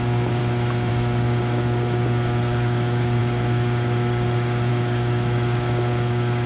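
Steady electrical mains hum: a low buzz with several fainter higher overtones that holds level and pitch.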